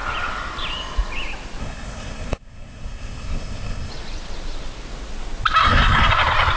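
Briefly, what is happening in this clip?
Wild turkey toms gobbling, about six rattling gobbles in three groups, some following straight on from one another. A low thump.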